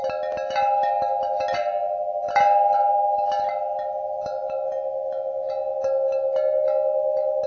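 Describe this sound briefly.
Chimes ringing: many irregular strikes over a bed of overlapping, sustained metallic tones.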